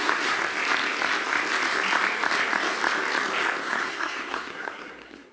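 Audience applauding, a dense crackle of many hands clapping that fades out near the end.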